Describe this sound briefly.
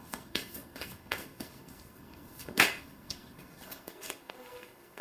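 Tarot cards being shuffled and handled by hand: a faint run of soft card flicks and taps.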